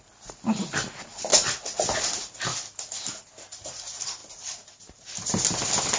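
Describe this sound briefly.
A golden retriever puppy and a Jack Russell cross play-fighting: short growls and whines broken up by scuffling, with paws and claws on a wooden floor.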